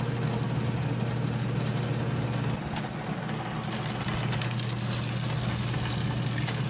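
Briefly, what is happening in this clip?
Electric sugarcane juice press (moenda) running with a steady motor hum while it crushes a cane stalk between its rollers.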